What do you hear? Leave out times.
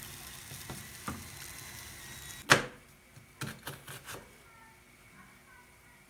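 Cooking crepes: a steady hiss from the pan on the gas burner, with scattered knocks and clinks of the ladle and pan.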